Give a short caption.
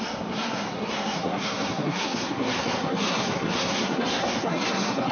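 Southern Railway Schools class three-cylinder steam locomotive No. 926 Repton working past.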